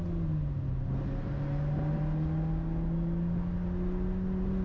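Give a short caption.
Lotus Evora's V6 engine heard from inside the cabin, accelerating through the gears.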